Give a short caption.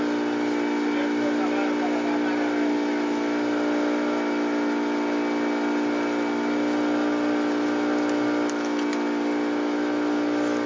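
A boat's engine running at a steady speed, one constant drone that does not change in pitch.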